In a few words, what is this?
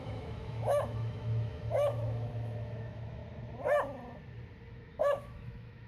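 dog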